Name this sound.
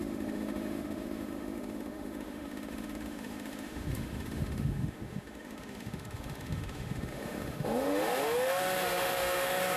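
chainsaw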